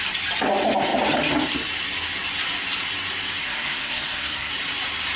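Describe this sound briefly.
Kitchen tap running into a sink while hands rinse something under it.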